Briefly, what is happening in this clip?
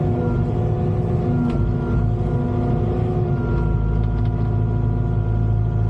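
Diesel engine of a Volvo EWR150E wheeled excavator running steadily at working revs, with small shifts in pitch now and then.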